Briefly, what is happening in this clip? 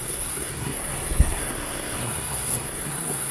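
Insects trilling: one steady, very high-pitched trill.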